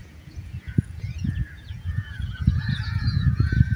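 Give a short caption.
Wind buffeting the microphone in repeated gusts, with several birds chirping and calling.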